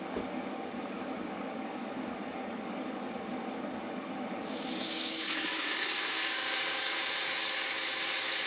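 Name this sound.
belt grinder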